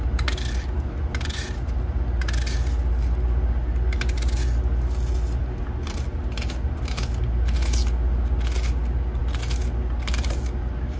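Kitchen knife slicing through a raw onion held in the hand, a string of short, sharp cuts at about one to two a second, over a steady low hum.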